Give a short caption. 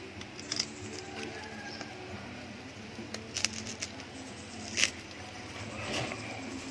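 A knife blade cutting into and peeling the fibrous leaf sheath off a young coconut plant's stem.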